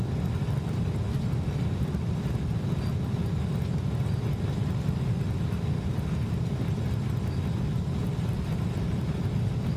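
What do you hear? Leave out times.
Cabin noise inside a Boeing 777-300 rolling along the runway: a steady, loud low rumble of the jet engines and the wheels on the runway, holding level throughout.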